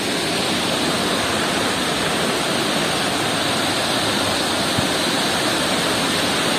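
Waterfall: the steady, even rush of water falling.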